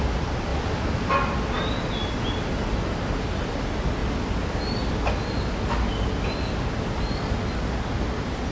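Steady outdoor hiss of a hillside tram stop's ambience, with several short, high bird chirps and a couple of faint clicks.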